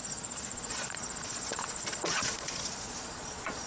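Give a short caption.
A steady high-pitched chorus of crickets, with scattered light knocks, taps and patters from puppies scrambling over a wooden plank and cardboard boxes.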